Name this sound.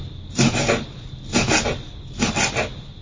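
knife chopping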